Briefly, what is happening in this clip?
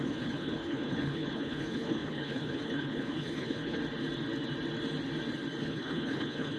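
Loaded ballast hopper cars of a CSX freight train rolling past: a steady sound of steel wheels on rail, with a faint high steady tone over it.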